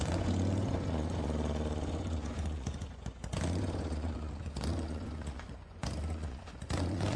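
Pickup truck's engine idling with a steady low hum; the sound breaks off abruptly and resumes several times.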